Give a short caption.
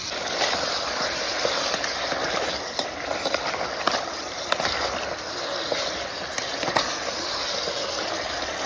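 Mutton pieces sizzling in an aluminium pot over a gas flame, with a steel ladle clinking against the pot as the meat is stirred.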